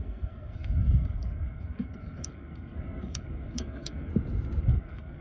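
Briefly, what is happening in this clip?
Scattered sharp plastic clicks and taps from hands working a Kia Stinger's cabin fittings (dome light, 12V socket cover, seat-back button), over a low rumble of handling.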